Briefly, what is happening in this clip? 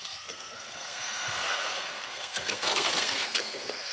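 Electric 1/10-scale RC F1 cars with 21.5-turn brushless motors running past, their high motor and gear whine rising and falling in pitch as they accelerate and slow.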